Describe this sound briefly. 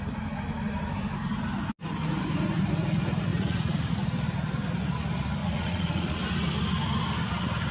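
Steady low rumble of road traffic.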